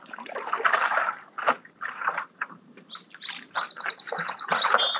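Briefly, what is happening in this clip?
Stand-up paddle blade dipping and pulling through lake water in irregular strokes, with splashing, sloshing and dripping.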